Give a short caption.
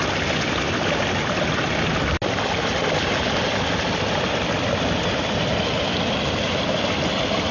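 Water of a small mountain creek rushing and splashing over rocks in a steady rush.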